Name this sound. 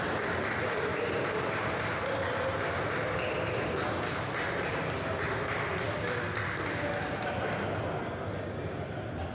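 gong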